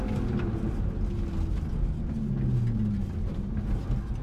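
BMW E36 rally car's engine heard from inside the cabin, its revs falling off and then climbing again about halfway through as the car is driven hard around a hairpin.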